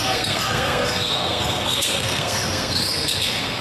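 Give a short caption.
Basketball game sounds in a large gym: a ball being dribbled and several short, high sneaker squeaks on the hardwood court, with voices in the background.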